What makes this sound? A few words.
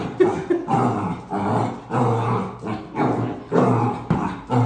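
dog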